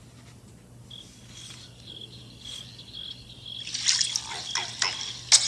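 A near-quiet gap in the VHS playback heard through a phone speaker: a low steady hum and a faint high-pitched chirp repeating about twice a second. About three and a half seconds in, the next trailer's sound starts up quietly.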